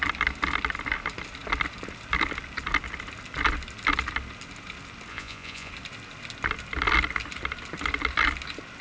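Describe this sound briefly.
Underwater sound picked up by a camera in its waterproof housing, hung on a basket float fishing rig.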